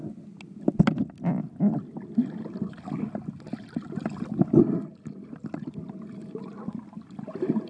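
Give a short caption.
Muffled underwater gurgling and rumbling of moving water, picked up by a phone sealed in a waterproof case, with irregular swells and scattered knocks and clicks against the case.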